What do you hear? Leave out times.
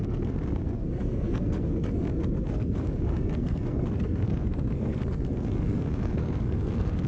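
Heavy wind rushing and buffeting over a body-mounted camera microphone while riding a Yamaha Aerox 155 scooter at speed, with its single-cylinder engine running underneath the wind noise.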